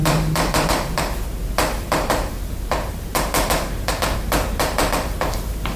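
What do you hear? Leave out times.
Chalk writing on a blackboard: a quick, irregular run of sharp taps and short scratches as words are chalked in.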